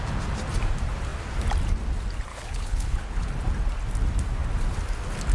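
Wind buffeting the microphone: a loud, gusting low rumble, with a few faint clicks from the wire-mesh fish trap being handled.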